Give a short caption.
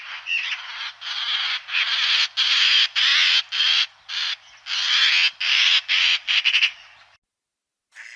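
Magpies chattering.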